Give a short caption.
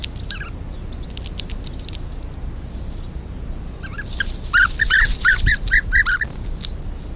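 European bee-eaters calling.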